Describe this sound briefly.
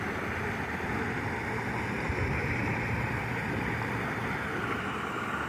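Water spilling over a low rock weir into a pond, a steady rushing splash.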